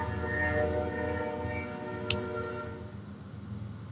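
Train horn sounding a held chord of several steady tones, fading out about three seconds in. A single short click comes just past two seconds.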